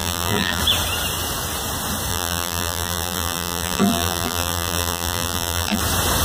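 A handful of sharp metallic clicks and clinks from a hinged wire grill basket being handled and closed, scattered a second or more apart, the loudest about three and a half seconds in, against a very quiet background.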